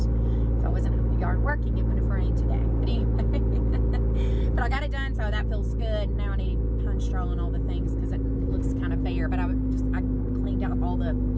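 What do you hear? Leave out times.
Steady engine and road drone inside a moving Jeep's cabin, with a woman talking over it now and then.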